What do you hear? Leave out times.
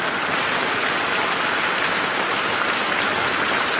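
Heavy rain falling steadily on leaves and ground: a constant, even patter and hiss with no breaks.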